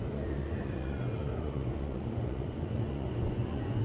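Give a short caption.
Saikyo Line electric commuter train running on the tracks at the station: a steady low rumble with faint electric motor whine above it.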